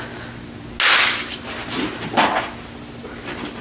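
A single sharp smack about a second in, then a shorter, softer sound a little later, over quiet room tone.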